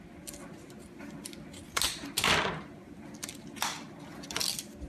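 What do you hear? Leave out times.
Scissors cutting and hands prying apart a hard plastic SD card blister pack.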